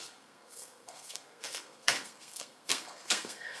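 A deck of oracle cards being shuffled by hand: soft, irregular flicks and slaps of card on card, the sharpest about two and three seconds in.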